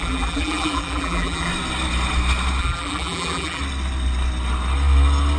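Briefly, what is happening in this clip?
Kreidler two-stroke moped engine running on the move.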